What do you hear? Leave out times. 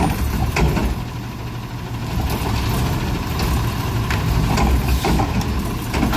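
Front-loading garbage truck with a Curotto-Can automated arm emptying recycling carts: its diesel engine runs steadily under repeated clanks and bangs of carts being lifted, shaken and set down, with a couple of short air hisses.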